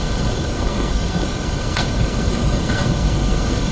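Steady background hiss with a single sharp click about halfway through, and a fainter tick shortly after.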